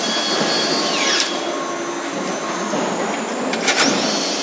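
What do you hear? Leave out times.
Car assembly-hall noise.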